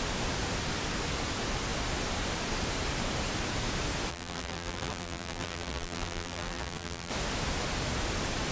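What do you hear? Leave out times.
Steady static hiss, an even wash of noise across low and high pitches that does not change.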